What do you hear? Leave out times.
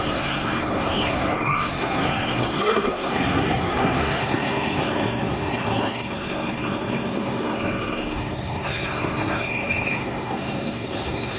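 Narrow-gauge train rolling slowly through curves: a steady rumble of wheels on rail with high-pitched wheel squeal that comes and goes.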